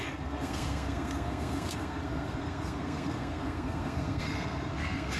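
Steady low mechanical rumble of machinery running, with a few light clicks, one about one and a half seconds in and more near the end.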